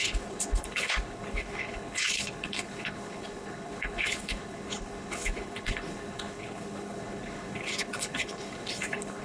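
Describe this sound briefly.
Paper pages of a photobook dummy being handled and turned: irregular crisp paper rustles and flicks.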